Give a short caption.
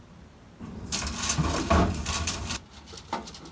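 A brush scraping and dabbing over an aluminium roasting pan, spreading olive oil so the food won't stick, in faint, uneven strokes.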